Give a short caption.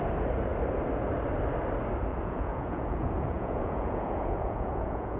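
Three-engined wide-body jet airliner at take-off power, its jet engines giving a steady loud roar as it accelerates down the runway.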